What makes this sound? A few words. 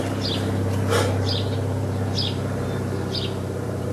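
bird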